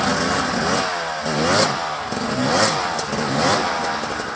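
Husqvarna enduro motorcycle engine revved in about five short bursts a little under a second apart, pitch rising and falling with each, as the bike is stuck on a steep slope and being pushed free.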